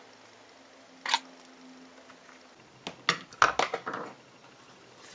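Backing liner pulled off a strip of double-sided tape on a ribbon, one short sharp sound about a second in, then cardstock being handled: a quick cluster of paper rustles and light taps a little past the middle.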